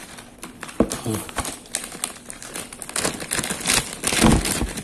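Clear plastic zip-lock bag crinkling and rustling as a smartphone is slid into it and handled, with a louder bump about four seconds in.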